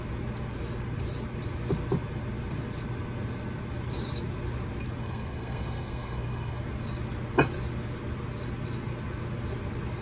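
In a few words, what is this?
tongs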